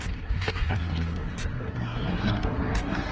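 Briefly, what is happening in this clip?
Wind on the microphone and water lapping against a plastic sit-on-top kayak.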